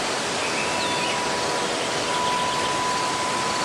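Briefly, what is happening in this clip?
Open-field outdoor ambience: a steady hiss with a few faint bird chirps.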